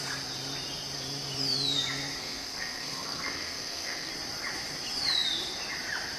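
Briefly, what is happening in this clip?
Forest ambience: a steady, high-pitched insect drone.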